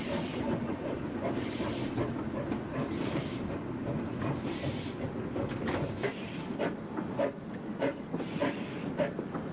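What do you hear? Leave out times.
GWR pannier tank steam locomotive No. 1369 working a goods train: rhythmic exhaust beats and steam hiss, with wagon wheels rolling over the rails.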